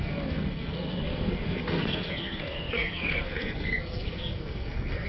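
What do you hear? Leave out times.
Bicycle tyres rolling over light gravel with a steady low rumble.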